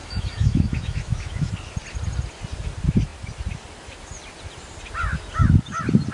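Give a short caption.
Morning outdoor ambience: faint birdsong over irregular low rumbles.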